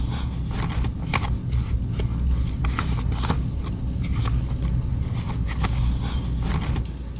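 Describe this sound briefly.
Graphite pencil scratching across sketch paper in quick, uneven strokes, over a low steady hum.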